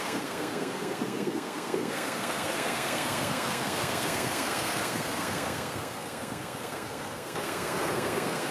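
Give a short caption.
Ocean surf breaking and washing over a rocky reef and shore, a continuous rushing of water that swells and shifts in level, with wind buffeting the microphone.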